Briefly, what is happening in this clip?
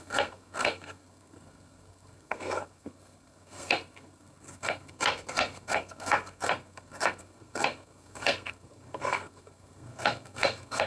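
Kitchen knife slicing shallots on a wooden cutting board.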